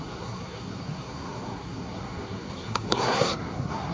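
Open-air ambience with faint bird chirps; about three seconds in, a sharp click is followed by a brief burst of noise, and then a low steady hum sets in.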